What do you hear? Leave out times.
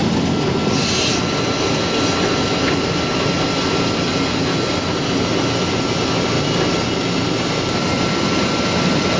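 Sawmill head rig running: a steady heavy mechanical din of the log carriage and saw, heard from inside the sawyer's glassed-in booth.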